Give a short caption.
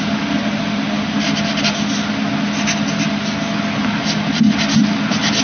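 Graphite pencil scratching across paper in many short, irregular strokes while sketching, over a steady low hum.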